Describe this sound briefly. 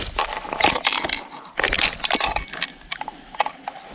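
Close rustling and crackling of clothing and hands moving, with scattered sharp clicks, as a freshly landed cutthroat trout is lifted and handled.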